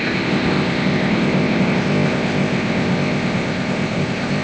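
Small electric cooling fan running steadily at a raised supply voltage of about 9 volts: an even, airy whir with a low steady hum.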